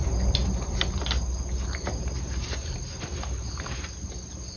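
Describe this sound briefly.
Cat licking and lapping Churu, a lickable paste treat, from a bowl: faint, scattered small wet clicks of tongue and mouth, over a low hum.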